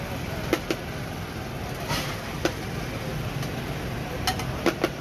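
A metal serving spoon and ceramic plates clinking several times, sharp and short, as rice is dished out, over a steady hum of street noise.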